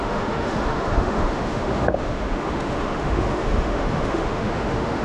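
Shallow mountain creek running over rocks, a steady rush of water, with one short sharp click a little over one and a half seconds in.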